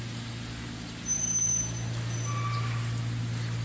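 Single-cylinder Changzhou diesel engine running steadily, belt-driving a pan concrete mixer, a low even drone that swells slightly partway through. A couple of brief high chirps sound over it in the middle.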